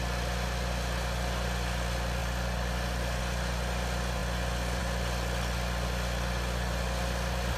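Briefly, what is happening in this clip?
Engine-driven welder idling steadily: a constant low engine hum that holds the same pitch throughout.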